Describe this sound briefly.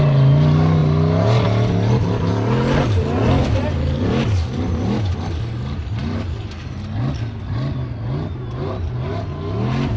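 Formula offroad buggy's engine revving hard as its paddle tyres spin up a steep dirt hill.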